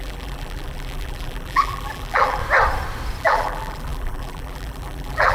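A dog barking four times: two quick barks about two seconds in, another a moment later, and one near the end, over a low rumble of wind on the microphone.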